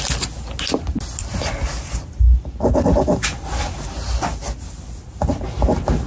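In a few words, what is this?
wrapper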